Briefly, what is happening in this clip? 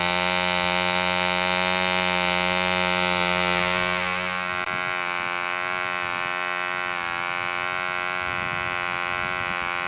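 E.D. Comp Special, a circa-1948 long-stroke sideport model diesel engine, running steadily at a constant speed while it swings a 9x6 propeller.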